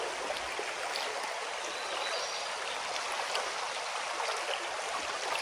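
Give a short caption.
Steady rushing of a shallow, rocky creek.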